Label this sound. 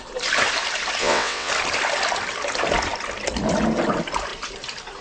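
water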